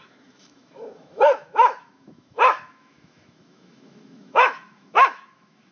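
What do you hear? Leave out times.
A dog barking: about eight short, sharp barks with gaps between them, some in quick pairs and a couple of them fainter.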